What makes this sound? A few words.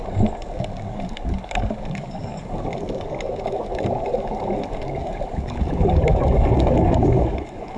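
water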